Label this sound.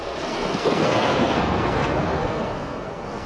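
ocean waves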